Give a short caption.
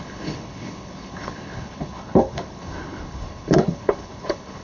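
Cloth rubbing over a rubber RV roof as the surface is wiped clean before the solar panel mounts go down, with scattered clicks and knocks from handling a small can.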